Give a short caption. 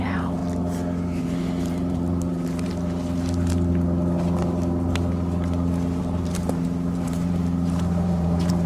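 An engine running at a steady low hum.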